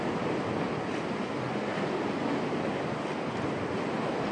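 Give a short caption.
Sea surf washing steadily against a rocky shore, a continuous rushing noise.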